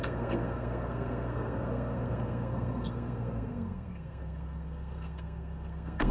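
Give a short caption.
JCB JS130 excavator's diesel engine running, heard from inside the cab.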